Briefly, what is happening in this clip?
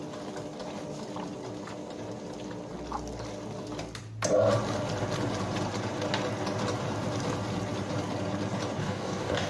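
Bakery spiral dough mixer running, its motor giving a steady hum while the hook churns a 20 kg batch of bread dough that is still dry and crumbly, early in the mix.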